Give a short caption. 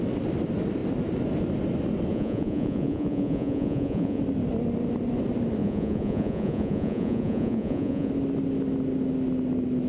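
A car engine running while driving, over heavy road and wind noise.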